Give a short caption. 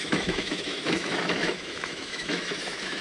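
Element RC Enduro Trail Walker crawler's electric drivetrain, with gears whirring and clicking, as the small truck crawls over dirt and roots, with irregular scrapes and crunches from its tyres on the ground.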